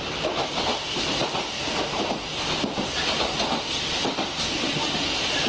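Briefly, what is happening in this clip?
Running noise of a Toyama Chiho Railway electric train at speed, heard from inside the car: a steady rumble of wheels on the rails with a continual clatter of small knocks.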